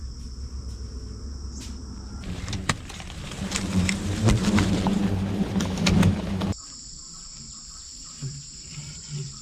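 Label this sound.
hornets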